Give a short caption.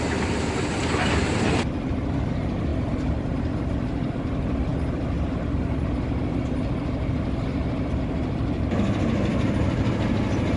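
Eagle Crusher 500-05 CV impact crusher plant running, a steady, loud rattle and hum of the machine with crushed rock riding its conveyor belt.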